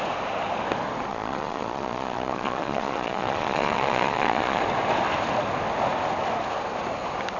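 Sea surf washing in and around the rocks of a beach groyne, a steady rush of water.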